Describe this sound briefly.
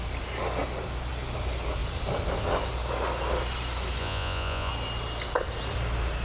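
Electric mini RC cars racing: faint high motor whine that swells and fades over a steady low hum, with about seven sharp clicks or knocks scattered through.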